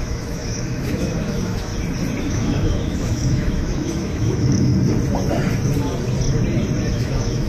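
Steady high-pitched chorus of insects in the trees, holding one even pitch throughout.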